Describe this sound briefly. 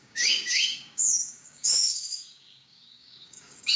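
Orange-headed thrush (anis merah) singing: bursts of quick, varied high whistled phrases and trills, broken by short pauses.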